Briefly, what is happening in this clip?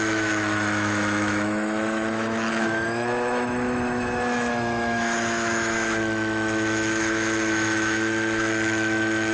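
Electric motor and propeller of a small radio-controlled FPV airplane running under power.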